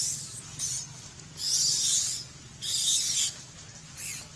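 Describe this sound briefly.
Baby long-tailed macaque squealing.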